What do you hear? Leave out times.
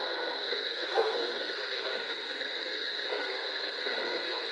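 Radio static from a receiver's speaker: a steady hiss of noisy reception with no clear voice coming through.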